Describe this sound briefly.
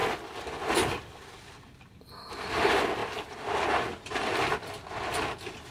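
Irregular handling noises: rustling and crinkling in bursts with a few sharp clicks, separated by short quiet gaps, as parts and packaging are handled.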